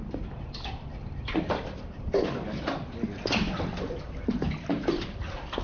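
Small waves lapping and slapping against the hull of an inflatable dinghy, in short irregular splashes.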